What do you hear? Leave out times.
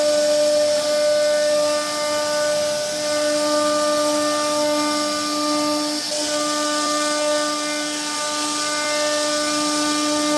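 CNC router spindle whining at a steady high pitch, with a hiss, as its bit carves a wooden door panel.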